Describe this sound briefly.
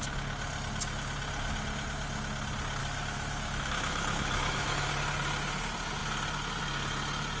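Kubota MU5501's four-cylinder diesel engine running under load as the tractor reverses a loaded trolley, its note shifting up and down several times. A few sharp knocks stand out.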